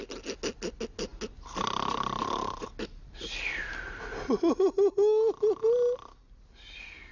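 A person doing a comic pretend snore: a rattling snore, a long breath in, a falling whistle on the way out, then a wavering voiced snore.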